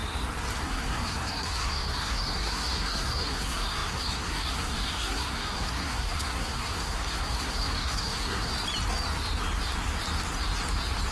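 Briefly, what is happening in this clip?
Steady rain falling, with runs of short, high chirping calls that come and go over it.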